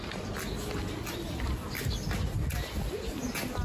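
Footsteps on pavement as someone walks along a street, a run of short sharp steps over a low steady rumble of street noise; near the end a short low cooing call.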